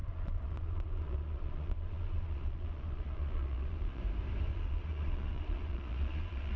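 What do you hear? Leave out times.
GE90 turbofan engines of a Boeing 777-300ER airliner taxiing.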